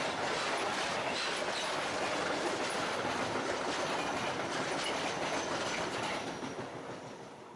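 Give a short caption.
Freight wagons of an electric-hauled goods train rolling past at speed close by.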